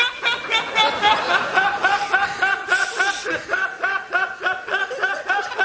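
A young man laughing hard in a long, unbroken run of rapid pitched 'ha' pulses, about five a second. He sounds like he's just breathing out, with hardly a pause to take in air.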